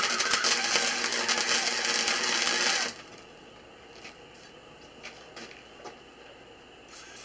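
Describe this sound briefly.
Small wire-feed welder's arc crackling as it welds steel horse-panel wire into a cage.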